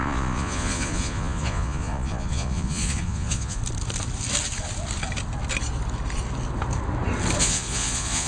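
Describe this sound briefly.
Dry stalks and leaves crackling and potting soil crumbling as a dead Jerusalem artichoke plant is pulled by its root ball out of a clay flower pot. The crackle and rustle go on without a break over a steady low rumble.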